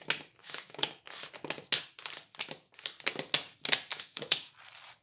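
1.5-litre PET plastic bottle crackling and crinkling in a string of irregular sharp crackles as it is handled and the soaking water is drained out of it. The crackling stops shortly before the end.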